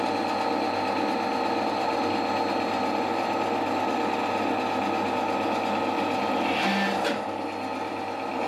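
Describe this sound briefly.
Bandsaw running steadily while its blade cuts through a block of timber being fed by hand.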